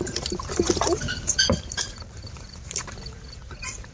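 Live fish flapping in a plastic tub, tails slapping against the plastic and each other in scattered irregular slaps, with one sharp, loud slap about two seconds in.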